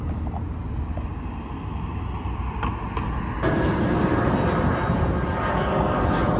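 Steady low engine rumble that grows louder and fuller about three and a half seconds in, with a faint whine riding on it.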